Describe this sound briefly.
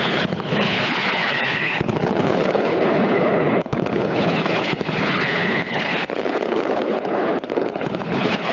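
Mascletà by Pirotecnia Ferrández: a dense, unbroken barrage of firecracker bangs.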